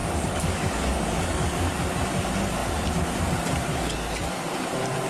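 Eggplant and manganji peppers sizzling as they stir-fry in a frying pan: a steady hiss, with a low rumble underneath that stops about four and a half seconds in.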